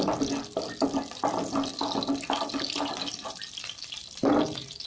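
Hot ghee sizzling and crackling in a kadhai as it heats, with a wooden spatula moving through it; briefly louder about four and a half seconds in.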